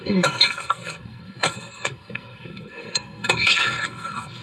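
Metal spoon clinking and scraping against a stainless steel bowl, a few sharp clicks with the loudest a little before three and a half seconds in. Between them come softer eating noises as spoonfuls are taken.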